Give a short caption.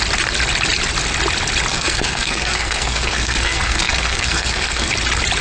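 Small rocky stream babbling steadily, its water trickling and splashing over stones in a little cascade.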